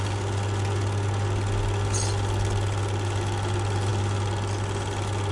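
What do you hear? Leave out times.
Super 8 film projector running: a steady mechanical hum and whir from its motor and film mechanism.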